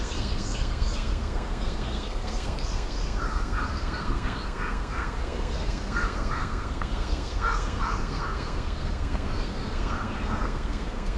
Katsura Imperial Villa gardens, Kyoto - gardens sonority